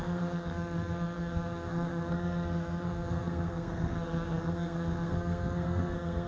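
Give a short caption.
Blade 350 QX quadcopter's four brushless motors and propellers running in flight, a steady buzzing drone of several pitches that waver slightly as the motors adjust speed, heard up close from the camera mounted on the aircraft.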